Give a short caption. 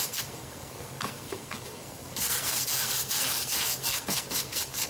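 Paintbrush scrubbing wet paint onto a stretched canvas in quick, short back-and-forth strokes, faint.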